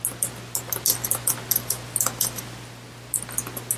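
Light, sharp clicks and taps, several a second and irregularly spaced, thinning out after about two and a half seconds, over a faint steady low hum.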